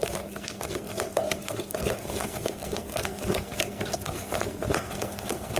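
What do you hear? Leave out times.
Wooden spoon stirring a sticky flour, water and yeast starter in a plastic bowl: a run of quick, irregular clicks and scrapes.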